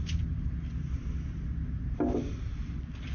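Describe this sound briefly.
CA glue activator sprayed from an aerosol can in two short hisses onto the glue-filled crack.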